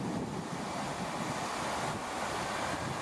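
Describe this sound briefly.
Steady rushing of wind on the microphone over the low rumble of a Class 165 diesel multiple unit pulling away from the platform.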